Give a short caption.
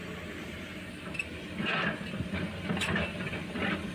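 Heavy diesel machinery running steadily.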